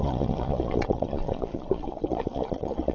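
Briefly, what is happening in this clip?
Scuba diver breathing through a regulator underwater: four long exhalations of bubbling rumble, with quieter inhalations between them, each a faint hiss with a thin high whistle.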